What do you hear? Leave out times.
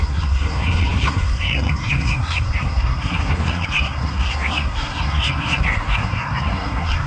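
Young chickens peeping and clucking in their coop: a steady stream of many short, high, falling chirps.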